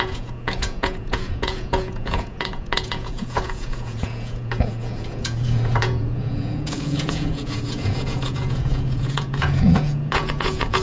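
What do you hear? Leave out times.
A plastic spoon scraping melted plastic residue off a motorcycle's stainless exhaust header pipes in repeated short, rasping strokes with brief pauses, over a low steady hum.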